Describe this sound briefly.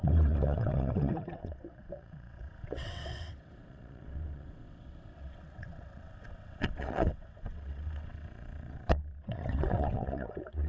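A scuba diver's regulator breathing, heard underwater.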